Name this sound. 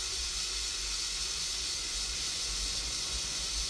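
steam locomotive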